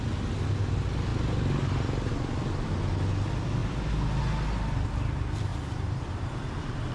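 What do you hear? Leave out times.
Steady low rumble of street traffic.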